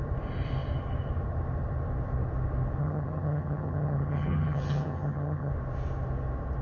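A car idling at a standstill, heard from inside the cabin: a steady low hum.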